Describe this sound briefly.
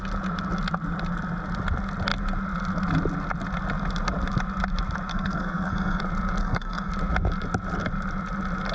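Underwater sound.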